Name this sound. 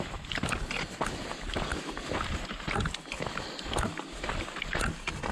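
footsteps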